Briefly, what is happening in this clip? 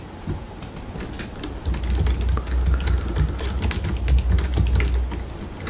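Typing on a computer keyboard.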